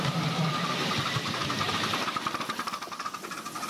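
Ride-on miniature steam train rolling past, its passenger cars' wheels running over the rails with a fast, even clatter that dips a little about three seconds in.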